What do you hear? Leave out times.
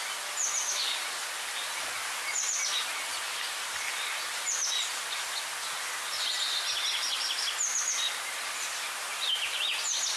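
Birds calling outdoors.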